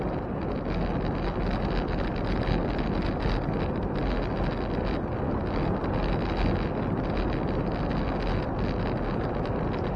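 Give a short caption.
Steady rushing of wind over the microphone of a camera riding on a moving bicycle, a dense low rumble with no breaks.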